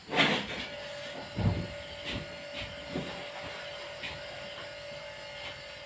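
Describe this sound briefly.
A large plywood sheet being handled and stood up in a wall opening: knocks and scrapes of the board against the frame and floor.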